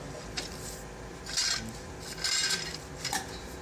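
Metal hand tools scraping and clinking against the module's base: two short scraping clatters, then a sharp metallic clink with a brief ring near the end.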